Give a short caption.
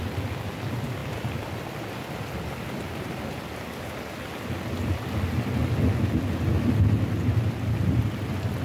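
Heavy rain pouring steadily.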